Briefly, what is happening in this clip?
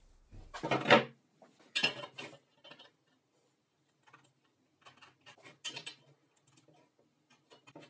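Scattered knocks and clatter of wooden boards being handled on a wooden workbench.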